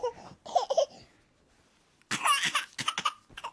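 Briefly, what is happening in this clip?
A young child's voice laughing and babbling in short bursts.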